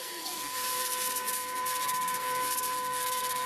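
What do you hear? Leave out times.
CNC router spindle motor running with a steady high whine.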